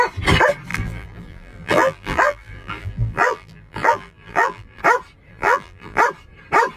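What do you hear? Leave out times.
Police K-9 dog barking in its cage in the back of a patrol car.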